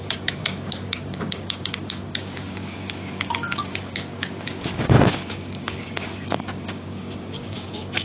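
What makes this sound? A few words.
clicks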